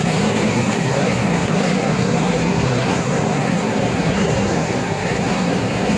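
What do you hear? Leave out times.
JCB backhoe loader's diesel engine running steadily as it drives through floodwater, with water washing and sloshing and people's voices in the background.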